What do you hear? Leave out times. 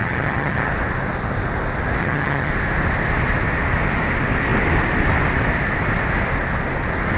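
Electric motor and propeller of an FPV-Raptor 1600 model plane in flight, recorded on board.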